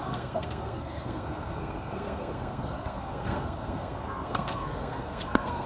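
Tennis ball struck by racquets and bouncing on a hard court: a few sharp pocks in the second half, over a steady outdoor background with short high chirps.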